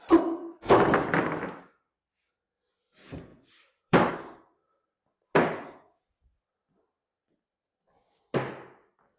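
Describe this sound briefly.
A series of heavy wooden thuds and knocks as workbench parts are handled: about six separate impacts spread unevenly.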